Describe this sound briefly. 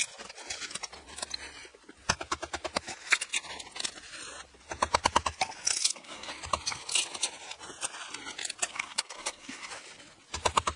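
Hammer striking a chisel, chipping crumbly concrete away from a wooden block set in a wall: quick runs of sharp metallic taps with short pauses between them, over the crunch of falling debris.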